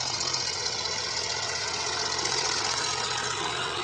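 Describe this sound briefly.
Diesel farm tractor's engine running steadily under load as it tows a cultivator for tilling, growing louder as it comes closer.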